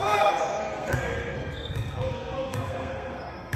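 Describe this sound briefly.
Basketball bouncing on a hardwood gym floor during a game, with many short knocks, and players' voices calling out. The sound echoes around a large gym hall.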